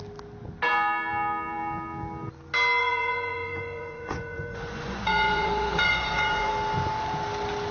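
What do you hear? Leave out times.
Church bells tolling slowly.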